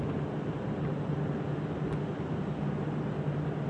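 Loud, steady drone of a ship's running machinery inside the funnel casing, a constant low hum. A single light click about two seconds in.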